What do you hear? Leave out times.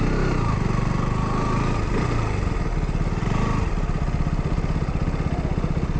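A KTM RC sport motorcycle's engine running at low revs as the bike rolls slowly over a wet paved lot.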